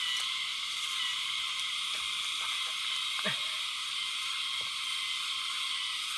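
Dense, steady chorus of calling forest animals, a continuous high-pitched shrill that does not let up, with a few faint clicks and one knock about three seconds in.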